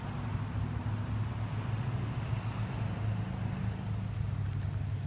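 Steady rumble of road traffic passing close by, low and unbroken.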